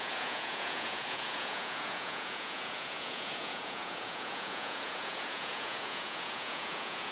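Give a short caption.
Ocean surf breaking and washing up a sandy beach.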